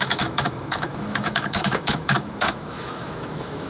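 Computer keyboard being typed on: a quick, uneven run of key clicks that stops about two and a half seconds in.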